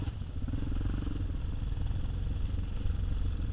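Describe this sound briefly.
Tao Tao TBR7 dirt bike's single-cylinder engine idling.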